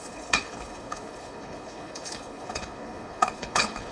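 A black slotted plastic spatula knocking and scraping against a stainless steel frying pan while stirring herbs, a handful of irregular clicks over a faint sizzle of the nearly dry pan.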